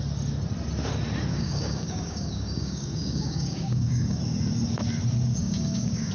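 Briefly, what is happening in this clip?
Outdoor field ambience: insects trilling steadily and high, with a few short bird calls scattered through.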